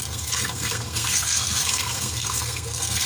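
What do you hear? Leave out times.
Tap water running into a stainless steel pot in a sink, splashing as hands rub and scrub soaked spiny sea cucumbers under the stream, with a few light knocks against the pot.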